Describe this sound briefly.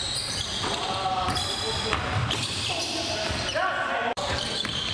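A basketball bouncing on a gym's hardwood floor during live play, echoing in a large gymnasium, with players' voices calling out over it.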